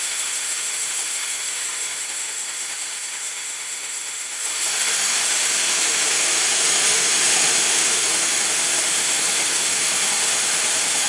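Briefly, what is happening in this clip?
Stuart Score twin-cylinder model mill engine running on compressed air on a test run after its rebuild, a steady hissing run of exhaust air and moving parts.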